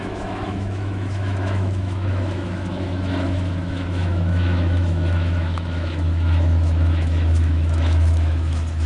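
A steady low engine drone that swells a little toward the end, with a horse's hooves walking on dirt beneath it.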